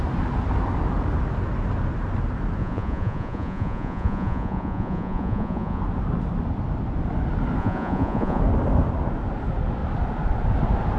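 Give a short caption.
City street traffic noise: cars passing on a nearby road with a steady low rumble.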